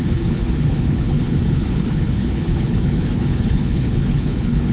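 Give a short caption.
Steady low rumble inside the cabin of an Airbus A320-200 as the airliner taxis with its engines at low power, with a few faint clicks.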